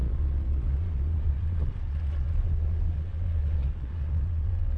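Motorcycle engine running steadily while being ridden, heard as a continuous low rumble.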